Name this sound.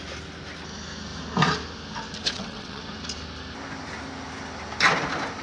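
shovel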